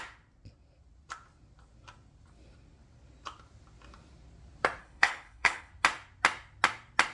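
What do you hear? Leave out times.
A nine-pound hammer striking repeatedly, driving a stuck brass ring out of a throttle-body adapter plate set over a hole in a wooden block.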